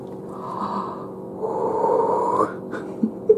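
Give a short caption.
Two long, breathy exhalations from children leaning over a bowl of slime.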